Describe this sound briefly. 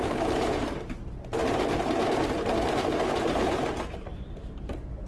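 Domestic electric sewing machine running a straight stitch through a fabric-covered foam bra cup. It sews in bursts.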